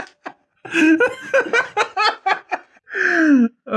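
Men laughing in quick bursts, ending in two drawn-out vocal sounds that fall in pitch, the longer and louder one near the end.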